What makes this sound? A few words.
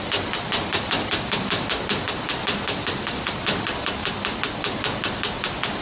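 balancing jig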